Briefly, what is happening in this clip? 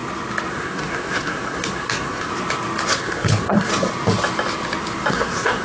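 Rolled-paper tubes being handled and set against each other: scattered light taps and rustles.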